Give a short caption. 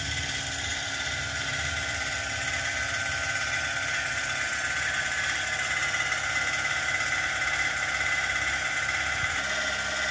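Small petrol engine of a portable milking machine running steadily, driving its vacuum pump, with a steady high whine over the engine note.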